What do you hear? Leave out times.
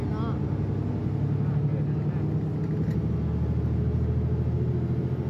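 Inside a 2017 New Flyer XD40 diesel city bus pulling away from a stop and accelerating, the engine drone rising and shifting in pitch.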